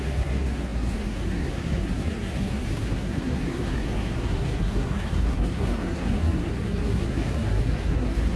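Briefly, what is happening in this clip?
Heavy rain pouring down, a steady even hiss with a low rumble underneath.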